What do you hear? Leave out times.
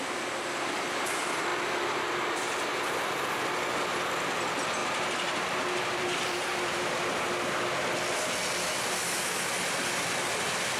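Loram rail grinder train passing close by while grinding the rail: a loud, steady hiss of grinding stones on the rail over the low drone of its diesel engines.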